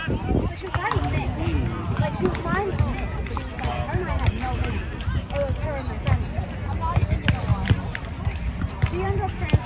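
Voices of volleyball players and spectators talking and calling out across the grass courts, no words clear, with a few sharp taps and a steady low rumble underneath.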